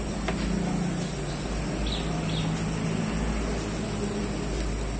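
Steady low engine-like hum whose pitch shifts slightly, with a light click about half a second in.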